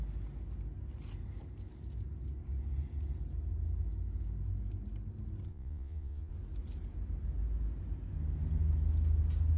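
A low steady rumble that swells louder near the end, with faint light scrapes and rustles of a mini kite's plastic and stick being handled.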